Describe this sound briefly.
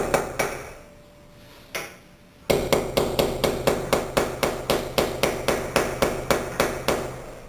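Hammer striking a chisel to chip mortar out from around a glass block. A few scattered taps come first.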